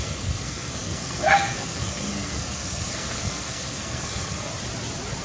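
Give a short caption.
Macaque calls.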